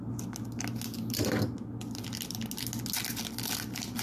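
Foil wrapper of a trading card pack crinkling and tearing as fingers work it open, with a louder rustle about one and a half seconds in and dense crackling from about two seconds in.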